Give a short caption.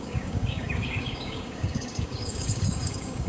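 Common blackbird nestlings giving thin, high-pitched begging calls.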